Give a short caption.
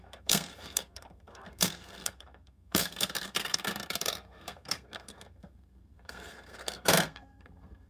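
Steel balls shot by the spring plunger of a Showa-era Yonezawa Kamen Rider toy pachinko board, clacking and rattling off its pins and clear plastic cover. Sharp clicks come in irregular clusters, with spells of dense rapid rattling.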